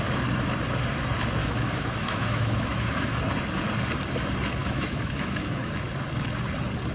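Open-water ambience of wind and small waves, under the low steady hum of a boat motor. Near the end the sound changes suddenly, with a single knock.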